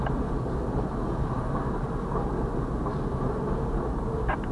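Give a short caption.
Freight train of covered hopper cars rolling past at a grade crossing, heard from inside a stopped vehicle.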